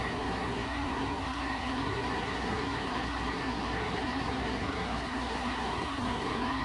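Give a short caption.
Fire truck's diesel engine running steadily at idle, a constant hum with a low rumble.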